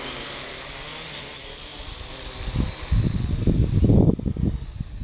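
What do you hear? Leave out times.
Ares Ethos QX130 quadcopter's electric motors and propellers whining at a high pitch that wavers with the throttle as it lifts off from the hand.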